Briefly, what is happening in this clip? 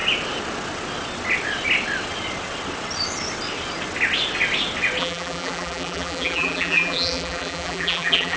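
Birds singing and calling.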